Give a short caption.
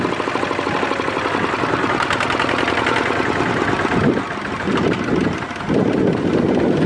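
Single-cylinder Kubota ZT140 diesel engine of a walking tractor running under load as it drags a loaded trailer through sticky mud.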